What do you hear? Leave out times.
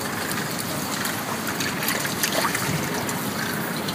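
Steady trickling of running water in a pool, with a few faint clicks scattered through it.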